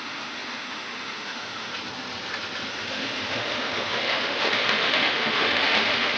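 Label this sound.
model train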